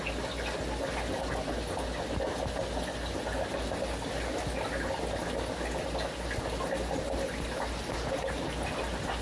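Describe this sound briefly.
Steady bubbling and trickling of running water in a shrimp aquarium, full of tiny pops, with a low steady hum underneath.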